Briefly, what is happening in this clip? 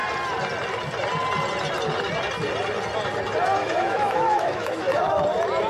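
Spectators cheering and shouting after a lacrosse goal, many voices overlapping.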